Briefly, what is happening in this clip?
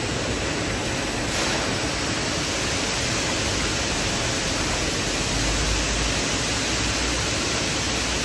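Water churning and rushing steadily through a stainless-steel chicken-washing tank on a poultry processing line.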